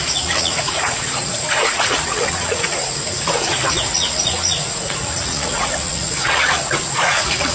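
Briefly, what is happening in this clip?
Water splashing and sloshing as a person bathes chest-deep in a river, scooping water over her shoulders and arms, in irregular bursts.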